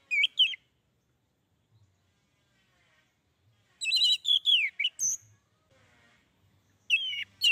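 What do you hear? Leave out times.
Orange-headed thrush (anis merah) singing.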